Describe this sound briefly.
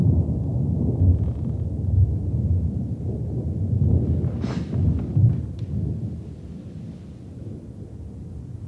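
A thunderclap.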